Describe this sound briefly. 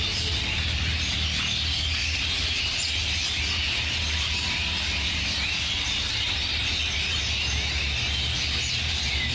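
Outdoor ambience of many small birds chirping continuously, with a faint steady high tone and a low rumble underneath.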